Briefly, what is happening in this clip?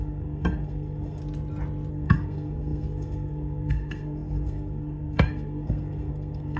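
Chicken tinola broth boiling hard in a pan, a steady bubbling hiss.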